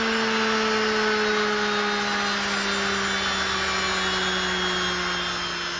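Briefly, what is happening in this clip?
Washing machine's 240 V universal brushed motor, running bare and spinning down.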